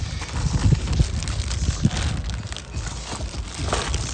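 A clear plastic bag crinkling and a cardboard box rustling as items are handled and lifted out of the box, a string of light crackles and rustles.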